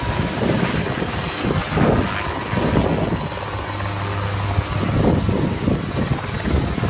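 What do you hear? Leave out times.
A small light helicopter running close by, its engine and rotor chopping loudly, rising and falling in strength as it moves.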